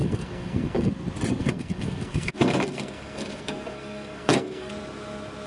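Wet concrete sliding and pouring out of a tipped wheelbarrow with a rough, rumbling rush, which stops abruptly about two seconds in with a knock. A steady machine hum follows, with one more knock about four seconds in.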